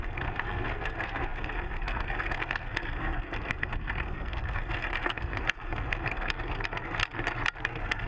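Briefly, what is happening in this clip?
Mountain bike tyre rolling fast over a stony dirt and gravel trail, heard right by the front wheel: a steady loud rumble and crunch of gravel, packed with sharp clicks and rattles from stones being struck.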